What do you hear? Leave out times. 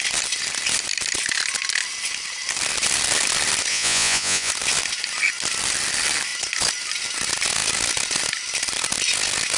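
Steel stove flue pipe being twisted and worked in its collar on top of a log burner, grating and clicking as the hardened fire-cement seal in the joint breaks up. It comes as a dense run of rapid clicks and scraping in stop-start spurts.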